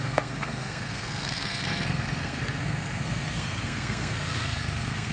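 A small engine running steadily close by, swelling slightly in the middle, with one sharp click under half a second in.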